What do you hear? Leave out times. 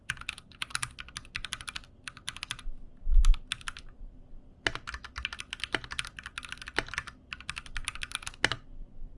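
Typing on a Keychron Q3 aluminium double-gasket mechanical keyboard with Gateron tactile switches: quick runs of keystrokes broken by short pauses, with an occasional deeper thump. The sound is firm, tight and rather high-pitched.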